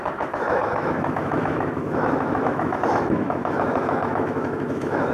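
Paintball markers firing in rapid bursts of sharp pops, several shots a second, over outdoor background noise.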